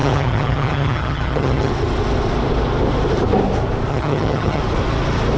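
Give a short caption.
Honda Super Cub C125's single-cylinder four-stroke engine running under way, its note rising and falling several times as the bike speeds up and shifts.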